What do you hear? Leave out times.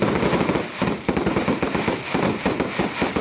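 Professional fireworks display.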